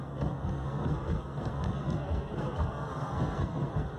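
Car driving: a steady low rumble of engine and tyre noise.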